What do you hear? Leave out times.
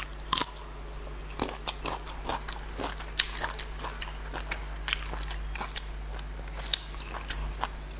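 Eating a large stuffed bun dipped in chili sauce: wet bites, chewing and lip smacks with many sharp mouth clicks, over a steady low hum.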